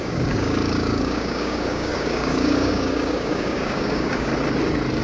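Motorcycle engine running while riding over a rough, rocky dirt track, its note rising and falling a little with the throttle, over a steady rough noise from the ride.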